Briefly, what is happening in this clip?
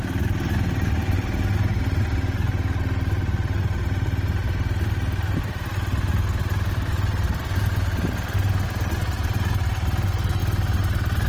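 Honda RVF400R (NC35) 400 cc V4 engine idling steadily.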